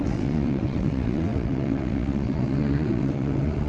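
Steady low rumble of city background noise, with faint talk from people nearby.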